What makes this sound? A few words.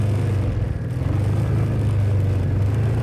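vehicle engine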